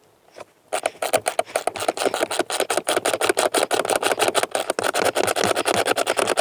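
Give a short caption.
Socket ratchet clicking fast and continuously as it loosens a seat-mounting bolt, with a few short pauses. A few separate clicks and knocks come first.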